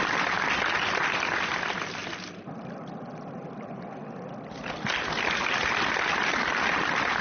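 Audience applause in two stretches: the first dies away about two and a half seconds in, and a second begins about five seconds in and eases off near the end.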